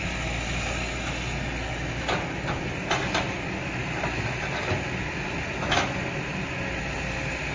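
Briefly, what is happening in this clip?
Kobelco hydraulic excavator running steadily under load as it digs and pushes soil.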